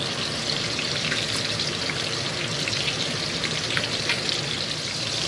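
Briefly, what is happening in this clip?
Marinated pork chops frying in hot oil in a wok: a steady sizzle scattered with small crackles and pops as they brown.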